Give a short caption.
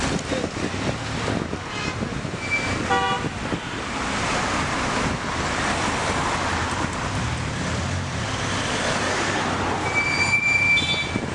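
Cars driving past in slow, dense traffic with engines running and horns tooting.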